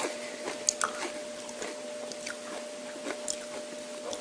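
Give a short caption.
Close-miked chewing of crunchy tortilla chips.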